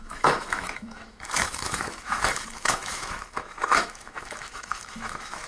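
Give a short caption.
Clear plastic shrink wrap being torn and crumpled off a trading-card box.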